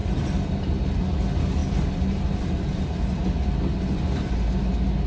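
City bus driving along a snow-covered street, heard from the driver's seat: a steady low rumble of engine and road noise.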